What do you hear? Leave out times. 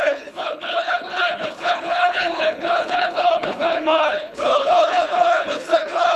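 A line of men chanting loudly together in unison, their voices rising and falling in a repeated phrase. Short sharp beats run through the chant.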